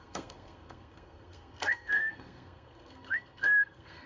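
A person whistling twice to call a dog: each whistle a quick upward slide followed by a short held note. A single click comes just before the first whistle.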